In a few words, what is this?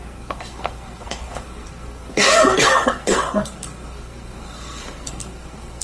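cough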